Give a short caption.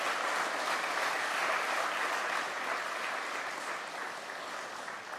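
Audience applauding: a room full of people clapping. It starts suddenly, holds steady.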